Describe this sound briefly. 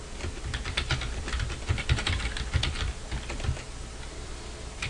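Typing on a computer keyboard: a fast, irregular run of key clicks with brief pauses between bursts of words.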